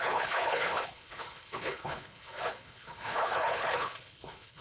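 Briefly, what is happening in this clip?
Wooden spoon stirring and scraping chopped onions around a metal pot, a run of uneven scraping strokes with a few sharper knocks of the spoon on the pan.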